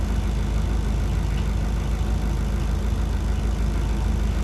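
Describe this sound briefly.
Boat motor running steadily at low speed, an even low drone with no change in pitch.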